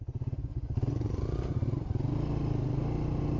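125cc single-cylinder motorcycle engine running under way, its note building over the first second, then holding steady.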